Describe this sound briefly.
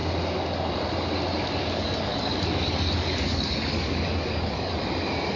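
VIA Rail passenger train hauled by F40PH-3C and P42DC diesel locomotives approaching and passing.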